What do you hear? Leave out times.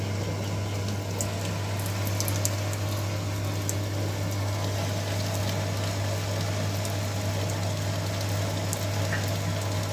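Sparge water from a pump's outlet pipe trickling and splashing onto a spoon diffuser over the grain bed of a mash tun, a steady liquid patter over a constant low electric hum from the pump.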